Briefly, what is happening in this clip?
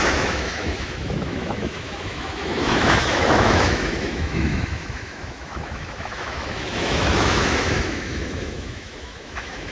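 Small waves breaking and washing up a sandy beach.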